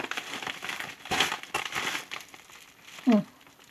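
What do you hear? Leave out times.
Paper and an envelope crinkling and rustling in bursts as a piece of mail is handled and opened.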